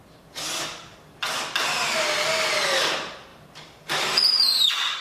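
Power drill driving screws into the maple back slats of an Adirondack chair, in about four bursts, the longest about a second and a half; the motor's pitch sags as the screw bites into the wood.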